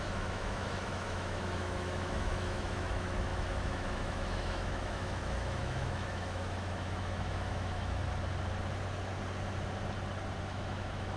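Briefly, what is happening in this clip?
Heavy diesel engine running steadily as a Cat log-loading shovel lifts and swings logs onto a logging truck.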